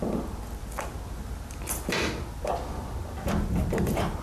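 Handling noises of masking tape being rolled and pressed into a car's door gap: scattered small clicks and knocks, with one louder scrape about two seconds in.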